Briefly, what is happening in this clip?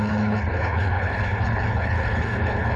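Ford Escort Mk2's engine heard from inside the cabin, running hard on track, its pitch climbing under acceleration and dropping back several times with gear changes and lifts.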